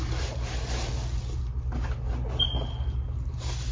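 Steady low hum, with faint rustling of plastic packaging being handled and a brief high-pitched tone about two and a half seconds in.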